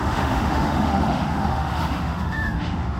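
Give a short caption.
A car driving past on the road.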